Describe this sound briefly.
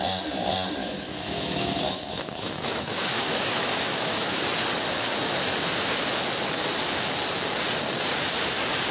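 Maestro Plus CS6500L two-stroke gasoline chainsaw cutting into a hard, weathered tree stump.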